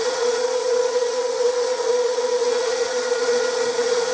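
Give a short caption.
Craftsman shop vacuum running steadily: a high, even motor whine over the rush of air as the hose sucks up fine demolition debris from the floor.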